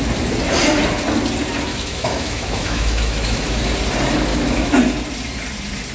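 Steady rushing noise with a low rumble, and a car door, the Toyota 86's driver's door, shutting with one short thud about five seconds in.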